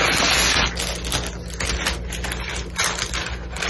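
Plastic packaging crinkling and rustling, loudest in the first second, then light scattered clicks and rustles as a hard clear-plastic laptop case piece and paper inserts are handled.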